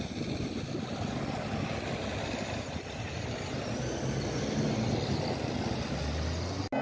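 Lifeliner 2 trauma helicopter flying away after take-off, a steady low rotor and engine rumble. The sound cuts off abruptly near the end.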